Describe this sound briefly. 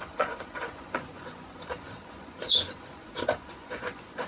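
Fingers handling and scraping at the plastic body of a dismantled ball cock (float valve).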